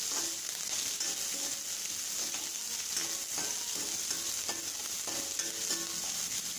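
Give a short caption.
Chopped onion, green chilli and curry leaves sizzling in hot oil in a metal kadai. They are stirred with a metal ladle that scrapes against the pan again and again.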